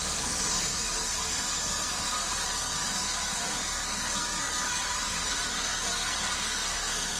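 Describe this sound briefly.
Steady hiss of steam escaping from a standing Merchant Navy class steam locomotive.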